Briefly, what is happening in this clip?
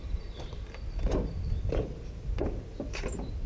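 Footsteps on the weathered wooden planks of a steel railway bridge's walkway.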